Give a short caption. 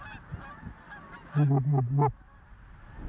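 Canada goose honking.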